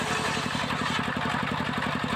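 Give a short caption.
Circular saw bench running steadily and ripping waru (sea hibiscus) timber into rafters and battens: the blade's cutting noise over the steady drone of the machine's drive. The cutting noise changes a few times as boards are fed through.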